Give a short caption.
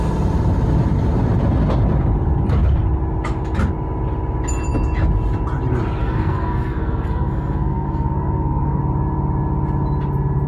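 Steady hum with several held tones from a stopped Kintetsu electric train, heard from inside at the front of the car.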